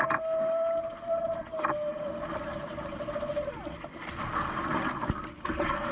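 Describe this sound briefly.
Siemens dishwasher mid-wash from inside the tub.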